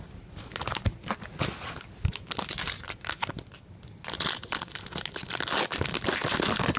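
Foil wrapper of a trading-card pack being torn open and crinkled by hand, in two bouts of crackling with a short pause in the middle.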